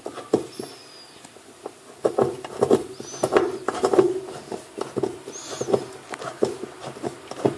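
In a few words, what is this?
screwdriver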